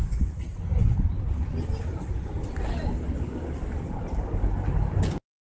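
Indistinct voices over a steady low rumble, recorded outdoors on a phone; the sound cuts off abruptly just before the end.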